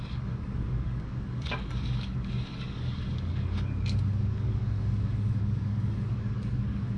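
Low, steady engine-like rumble that swells from about halfway through, with two short metallic clinks from a cast iron Dutch oven and its wire bail handle as the pot is turned a third of a turn on its charcoal.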